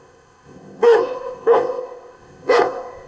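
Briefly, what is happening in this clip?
Dog barking in repeated bursts of two to four sharp barks.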